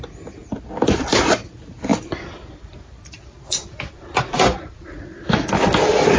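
Packing tape on a cardboard box being cut with a knife and the box opened: a few sharp clicks and cracks, then a longer scraping rustle of cardboard near the end.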